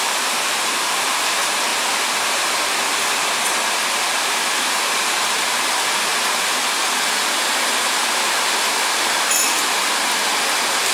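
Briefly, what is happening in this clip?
Woodworking roller power feeder running unloaded: its electric motor and gear drive turn the rubber feed rollers with a steady, even noise.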